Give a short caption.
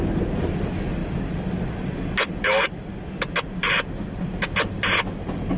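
Empty CSX coal train's hopper cars rolling past, heard through a car's windshield: a steady rumble with irregular clicks and clanks from the wheels and cars.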